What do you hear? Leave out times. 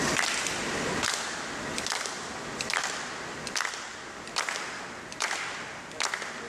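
Badminton rackets striking the shuttlecock back and forth in a rally.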